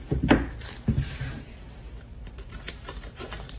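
Foil trading-card pack and cards being handled: soft crinkles of the wrapper about half a second in, then light scattered clicks and ticks as the cards are slid out.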